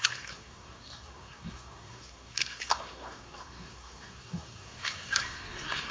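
Hands splashing and swishing in shallow stream water in three short bursts, washing a freshly caught catfish.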